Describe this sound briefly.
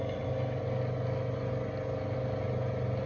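Small metal lathe running at steady speed, its motor and gearing humming evenly.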